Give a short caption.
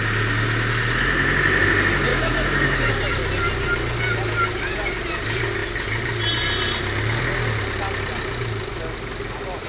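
A heavily loaded truck's diesel engine running as the truck pulls away under load.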